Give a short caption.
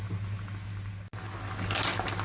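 Mussel shells clicking and clattering against each other and the frying pan as they are stirred in a bubbling wine-and-garlic sauce, in quick, irregular ticks over a steady low hum.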